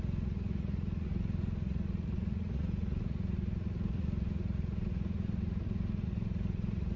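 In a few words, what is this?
motorcycle engine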